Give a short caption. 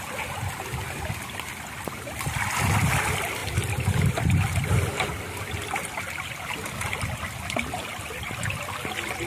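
Water trickling and dripping from a raised bamboo-framed lift net.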